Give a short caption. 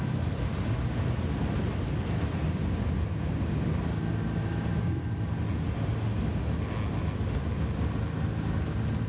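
Morris Minor's Marina 1300 four-cylinder engine (BMC A-series 1275 cc) running steadily under way, heard from inside the cabin. The revs shift slightly a few times, with road and wind noise underneath.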